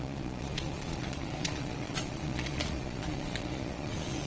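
Saucepan of water with river prawns coming back to the boil, a quiet steady bubbling hiss over a low steady hum, with a few faint light clicks of a utensil touching the pot.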